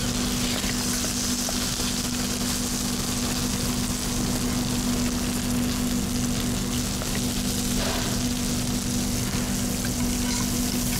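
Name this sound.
frying pan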